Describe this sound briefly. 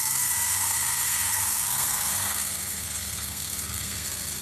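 Tap water pouring into a rice cooker's inner pot onto rice being washed.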